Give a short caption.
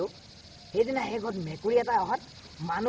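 Men talking in short spoken phrases over a steady, high-pitched chirring of night insects.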